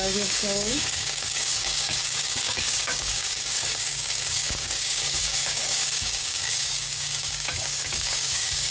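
Onion, broccoli and mushrooms sizzling in oil in a nonstick frying pan, stirred with a wooden spatula that knocks and scrapes against the pan every so often.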